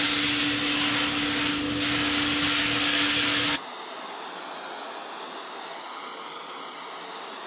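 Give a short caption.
Workshop power tools working metal, in three abruptly cut stretches.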